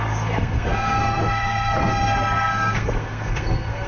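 A boat horn sounds one steady tone for about two seconds, starting about a second in, over the steady low drone of idling boat engines.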